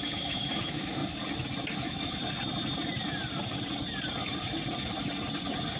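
Steady rushing noise like running water, with a thin, steady high whine over it. A single sharp click comes about one and a half seconds in, and two short falling whistles come in the middle.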